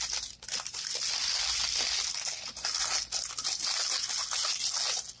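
Clear plastic bag crinkling and rustling with small clicks as it is handled, dying away near the end.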